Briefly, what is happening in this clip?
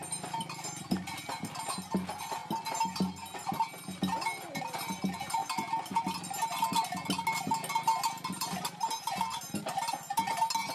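Many cowbells worn on costumes jangling and clanking continuously as the wearers walk, with voices in the crowd.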